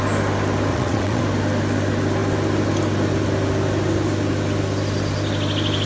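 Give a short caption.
Steady low electric hum of aquarium equipment such as an air pump or filter.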